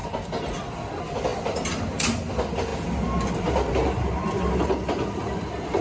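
Running noise of a Kintetsu 22600 series 'Ace' electric train heard inside the car, a steady low rumble of wheels on rail that grows louder in the second half. A brief sharp, high sound cuts in about two seconds in.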